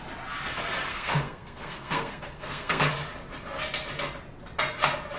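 Stainless-steel malt pipe sliding and scraping against the inside of the Robobrew kettle as it is lowered in and lined up, with several short metal knocks as it fails to seat.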